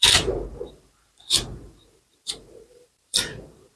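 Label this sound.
knife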